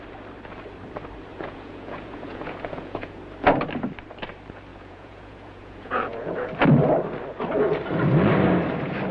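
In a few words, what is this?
dog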